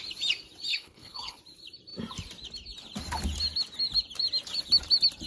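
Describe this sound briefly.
Baby chicks, about five days old, peeping constantly in many short, high chirps, with bursts of rustling and knocks as they are handled and set down in straw.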